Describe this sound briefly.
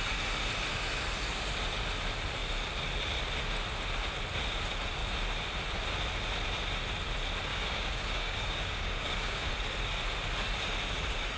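Motorcycle riding at speed in traffic: a steady rush of wind buffeting the camera microphone, strongest at the low end, with the bike's engine running underneath.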